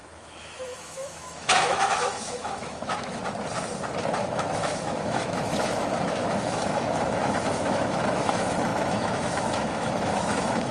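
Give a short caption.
Small live-steam locomotive getting under way with its train.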